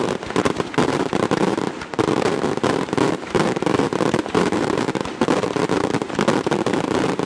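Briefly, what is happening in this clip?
Maltese daytime fireworks battery.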